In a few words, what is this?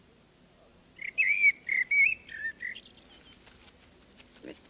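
whistle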